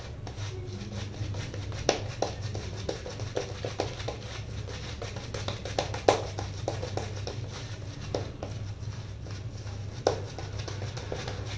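Shaving brush working lather over the cheeks and neck: faint, irregular bristle swishing with scattered small clicks, over a low steady hum.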